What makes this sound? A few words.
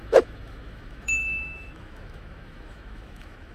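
ambience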